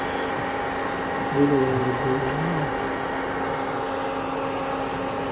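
Steady electrical hum with a few constant tones, typical of an induction cooktop and its cooling fan running under a pressure cooker. A short, low murmured voice comes in about one and a half seconds in.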